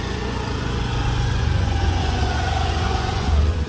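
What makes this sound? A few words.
scooter engine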